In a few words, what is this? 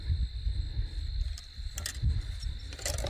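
fishing reel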